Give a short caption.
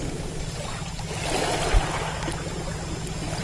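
Small sea waves washing onto a rocky, pebbly shore, the rush swelling and fading several times.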